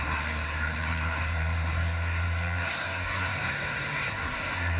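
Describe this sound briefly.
Race car engine running under load, heard from inside the cockpit.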